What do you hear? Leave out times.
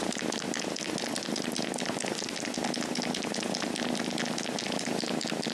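Kitten purring steadily close to the microphone, with quick wet smacking clicks as it suckles on a shirt as if nursing, which the owner takes for a sign that it misses its mother.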